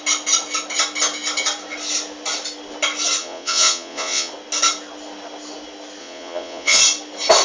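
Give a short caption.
Hoover front-loading washing machine in the main wash, its drum tumbling a sudsy coloureds load: a rapid, irregular run of clinks and clicks as the load knocks against the drum.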